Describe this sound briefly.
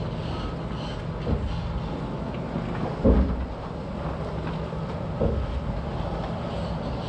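Log truck's diesel engine running as the rig rolls slowly along a rutted dirt woods road.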